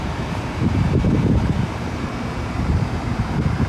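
Wind buffeting the microphone outdoors, with a burst of low rumbling about a second in, over a steady background hiss.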